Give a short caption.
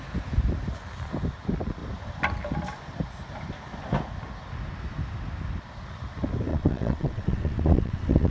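Diesel engine of a lorry-mounted crane running, with workers' voices in the background and occasional sharp knocks as the load is handled.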